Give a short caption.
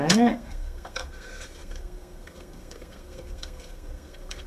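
Small plastic parts of a model railway turntable motor kit being handled and clicked together by hand: a run of light, irregular clicks and taps.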